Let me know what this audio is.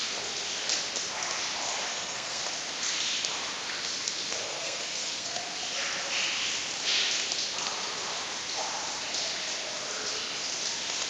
A recording I made inside a very wet welsh slate mine.